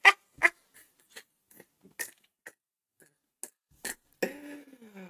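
A man laughing hard into a close microphone: a string of short breathy bursts, then a voiced laugh falling in pitch near the end.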